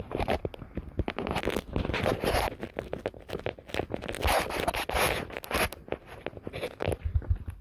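Handling noise: a fast, irregular run of rustling and scraping right against the handheld camera's microphone as it is carried along.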